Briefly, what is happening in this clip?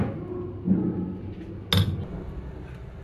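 Metal spoon stirring and scraping thick banana fritter batter in a ceramic bowl.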